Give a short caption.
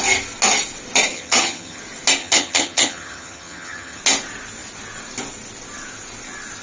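Urad dal sizzling faintly in a little hot oil in a kadai.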